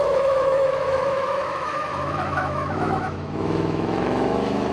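Roush Ford F-150 pickup drifting: tyres squealing in a steady high tone for the first half, then the engine revving up and down as the truck slides.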